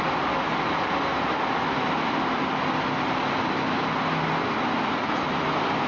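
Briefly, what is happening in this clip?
Bus engines running steadily.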